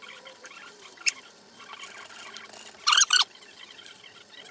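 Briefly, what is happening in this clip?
Hand-sanding a small white cover piece: a faint scratchy rubbing, broken by short, sharp squeaks.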